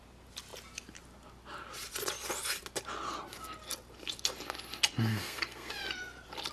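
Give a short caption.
A house cat meowing a few times, short falling calls, over close-up chewing and crunching of fried sweet-and-sour pork in cheese sauce, with sharp clicks throughout.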